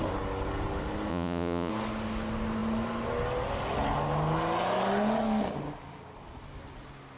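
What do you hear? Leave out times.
Several modified cars accelerate hard away one after another on a wet road, a Nissan Skyline R34 among them. Each engine's pitch rises through the revs and drops at the gear changes. Tyres hiss on the wet tarmac underneath.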